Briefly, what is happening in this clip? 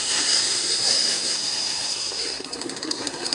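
Trolling reel being cranked fast against a hooked king salmon, its gears and line guide whirring with a rapid clicking, over the steady running of the boat's motor.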